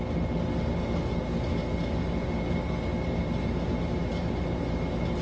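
Steady low hum and rumble with a thin constant high whine above it, even throughout: machine-like background noise.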